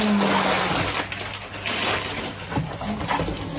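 Rustling of a wrapped gift bag and cardboard being handled, with scattered light knocks from the box; a short falling vocal sound opens it.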